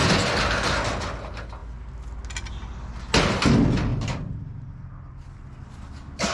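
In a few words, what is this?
scrap metal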